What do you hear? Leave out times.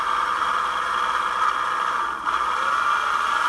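A 48-volt, 750-watt electric motor on a homemade friction-drive e-bike, running its skateboard-wheel roller against the bicycle tyre with a steady whine. The pitch falls and rises several times as the throttle is varied.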